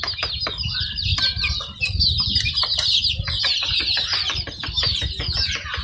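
Native chickens clucking and calling, many short high calls overlapping one another, with scattered clicks and a low rumble underneath.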